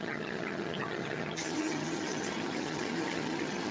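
Fruit cooking in a pan on the stove: a steady hiss with faint scattered crackles. About one and a half seconds in, the hiss turns brighter and louder.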